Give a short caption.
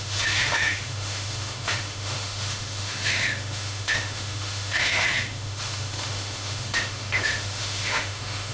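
Okra and egg sizzling as they fry in a pan, stirred with a steel spatula that scrapes and clinks against the pan at irregular intervals. A low steady hum runs underneath.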